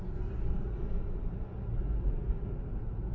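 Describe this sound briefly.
Car driving with a steady low road rumble.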